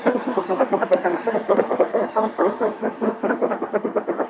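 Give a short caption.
Two QJ-class steam locomotives double-heading a heavy freight up a steep grade, their exhausts beating in a rapid, steady rhythm: both engines working hard on the climb.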